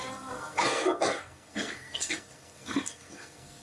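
A man coughing several times in short bursts, the two strongest close together about a second in, then a few weaker ones.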